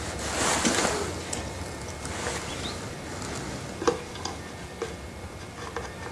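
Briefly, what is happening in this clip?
Sparse small metal clicks and scrapes of screws being turned into a plywood router base, fastening it to the router.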